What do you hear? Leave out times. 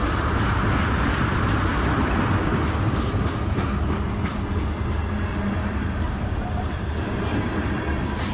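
Freight cars of a manifest train rolling past close by: a steady heavy rumble of steel wheels on rail, with runs of clacking as the wheels cross rail joints.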